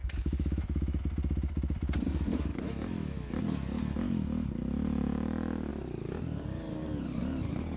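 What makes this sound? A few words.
dirt bike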